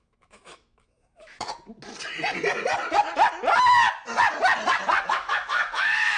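A man laughing hard and high-pitched, breaking into rapid pulses; it starts about one and a half seconds in after a few short faint sounds and goes on loudly to the end.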